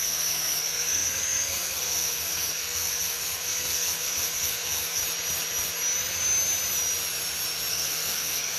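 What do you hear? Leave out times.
Handheld angle grinder running continuously as a steel hammer head is pressed against its disc and ground. Its high whine wavers slightly in pitch as the load on the disc changes.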